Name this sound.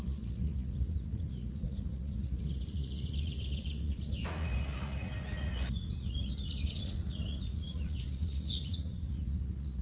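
bird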